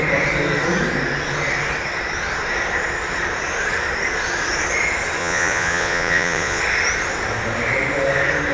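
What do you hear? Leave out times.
Several electric RC GT cars with 17.5-turn brushless motors racing round a track: high-pitched motor whines rise and fall over and over as the cars accelerate out of corners and brake into them, layered over one another throughout.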